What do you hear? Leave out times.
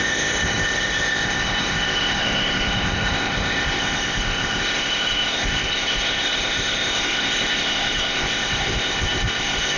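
CH-47 Chinook helicopter's turbine engines and rotors running steadily, heard from inside the cabin, with a constant high transmission whine over the rotor noise.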